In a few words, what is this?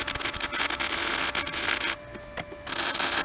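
MIG welder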